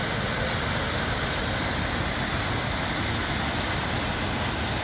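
Large waterfall with several broad channels plunging over a cliff into the pool below: a steady, unbroken rush of falling water.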